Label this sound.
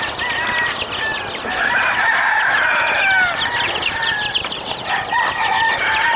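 chicken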